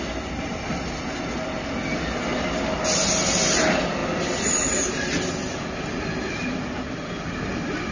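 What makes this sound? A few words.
freight train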